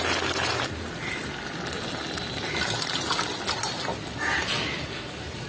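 Gourd and fish curry bubbling in a karai for about a second, then, after a cut, the cooked curry being tipped and scraped out of the karai into a steel bowl, with a few light clinks of metal on metal.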